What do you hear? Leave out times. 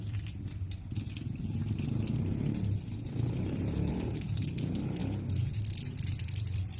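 Rain falling: a steady fine hiss of drops, with a low rumble underneath.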